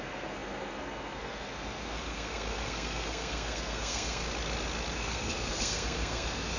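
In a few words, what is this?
truck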